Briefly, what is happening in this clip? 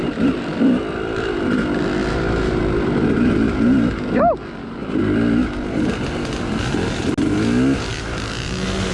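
Big-bore Yamaha YZ two-stroke dirt bike engine (YZ295/YZ300) revving up and down again and again as the throttle is worked through tight single track.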